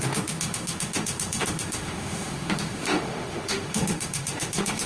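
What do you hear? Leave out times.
Rinnai two-burner gas stove's front control clicking in quick runs of sharp mechanical ticks as the left burner's knob and lever are worked by hand.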